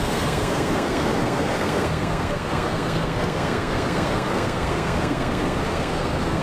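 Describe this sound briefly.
Rough surf breaking and rushing along a rock jetty, with wind buffeting the microphone.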